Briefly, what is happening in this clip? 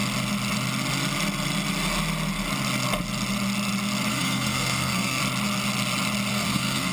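Supercharged V8 engine of a competition pulling tractor running at low revs.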